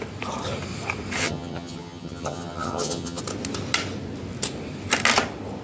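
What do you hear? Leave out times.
Close-up crisp crunching as soft freezer frost is bitten and chewed. The crunches come in irregular clusters of sharp crackles.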